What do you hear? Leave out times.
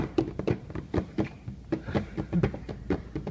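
A hand tapping and drumming on a plastic high-chair tray.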